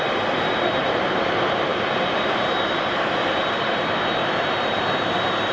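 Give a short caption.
Twin turbofan engines of an ANA Boeing 767 at taxi power.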